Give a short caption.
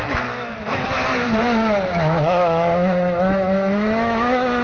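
Rally car engine at high revs passing close.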